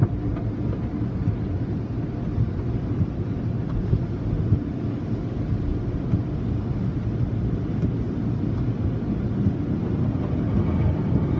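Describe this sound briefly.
Automatic tunnel car wash heard from inside the car's cabin: a steady low rumble of the wash machinery.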